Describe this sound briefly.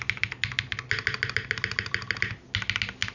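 Typing on mechanical keyboards with stock, unlubed Invokeys Matcha Latte long-pole switches: first a Gingko with FR4 plate and case foam.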